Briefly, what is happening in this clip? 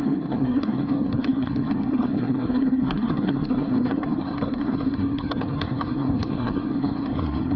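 Steady wind rush and road noise picked up by a camera mounted on a road bicycle riding in a group at about 35–45 km/h, with frequent small clicks and rattles from the road surface and the bike.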